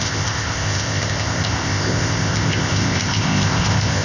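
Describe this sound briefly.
An off-road 4x4's engine running at low revs as it crawls down a muddy trail, a steady low hum that grows louder as the vehicle comes closer.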